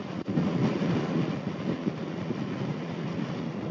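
Honda VFR800 motorcycle's V4 engine running steadily at road speed, with wind rushing over the microphone. The sound drops out for a split second just under half a second in.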